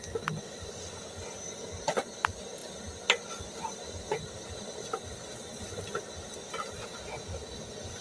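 Wooden cooking stick knocking and scraping against an aluminium pot while stiff ugali dough is stirred and pressed: irregular short knocks, a few louder ones about one and a half to three seconds in, over a faint steady high whine.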